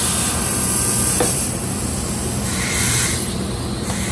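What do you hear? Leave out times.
TIG welding arc from a Syncrowave 250DX on thin copper sheet, switched on and off with the foot pedal to make autogenous spot welds.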